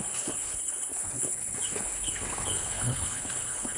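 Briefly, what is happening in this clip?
Tropical forest ambience: a steady high-pitched insect drone with short chirping trills repeating over it. Soft scattered clicks and rustles come from chimpanzees grooming.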